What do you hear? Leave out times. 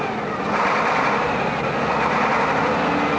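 Leyland National buses' Leyland 510 turbocharged straight-six diesel engines idling together, the engine note rising and falling slightly at times.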